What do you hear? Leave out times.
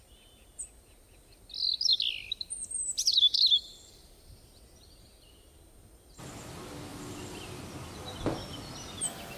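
Small birds chirping and twittering in three short bursts of quick high gliding calls.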